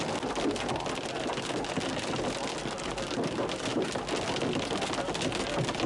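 Hail and heavy rain hitting a car's roof and windshield, heard from inside the cabin: a dense, steady clatter of many small impacts.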